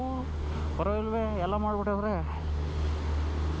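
A man's voice in drawn-out phrases, over a steady low rumble underneath.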